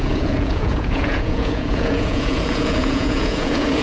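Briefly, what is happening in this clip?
Electric mountain bike riding down a dirt trail: a steady hum with rattle and rumble.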